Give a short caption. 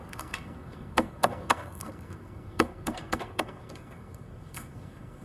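Wood chisel chipping and scraping old finish off a plywood panel: irregular sharp clicks and taps as flakes break away, bunched in quick runs.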